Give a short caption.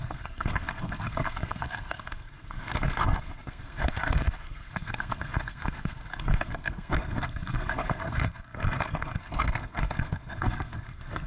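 Mountain bike rolling fast over a dirt trail: steady tyre and rushing noise, thick with knocks and rattles as the bike hits bumps.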